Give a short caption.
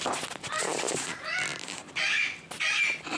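Sharp plastic clicks and knocks from a Brother colour laser toner cartridge being handled and its drive gear turned clockwise by hand.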